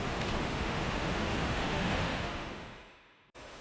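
A loud, even hiss swells for about two seconds, then fades out and cuts off sharply about three and a half seconds in. It gives way to quieter steady rain with a few distinct drops.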